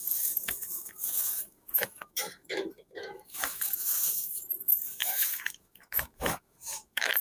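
Thin plastic carrier bag crinkling and rustling as eggs are taken out of it, with light knocks of eggs set into an aluminium pot of water, two sharper knocks about six seconds in.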